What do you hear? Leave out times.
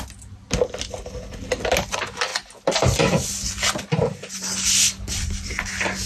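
Paper and card pieces handled on a craft table: rustling and rubbing of card stock, a short peeling or tearing sound and light taps as a die-cut piece is stuck onto a card.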